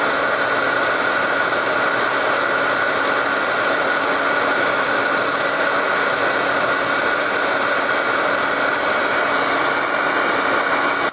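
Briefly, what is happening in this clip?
Embossing heat gun running steadily, a loud rush of hot air with a constant whine over it, melting green embossing powder on a stamped card.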